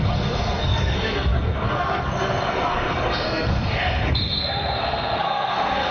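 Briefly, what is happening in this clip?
Live basketball play on a hardwood court: the ball bouncing, sneakers squeaking on the floor, and players and spectators calling out, all echoing in a large hall.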